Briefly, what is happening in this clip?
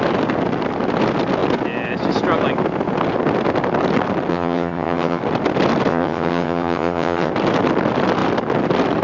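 Wind rushing over the microphone at speed, over the steady drone of a Honda Super Cub 110's single-cylinder engine held at full throttle.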